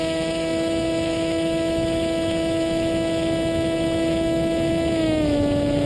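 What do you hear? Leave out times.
Brushless electric motor and propeller of an FPV flying wing, heard from a camera on board.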